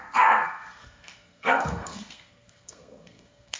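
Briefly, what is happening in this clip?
A puppy barking at a cat eating from its food bowl: about seven barks in two runs.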